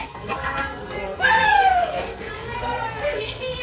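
Excited fans shouting and cheering at the passing hockey players from close range, several voices overlapping, with one loud high shout that falls in pitch about one and a half seconds in.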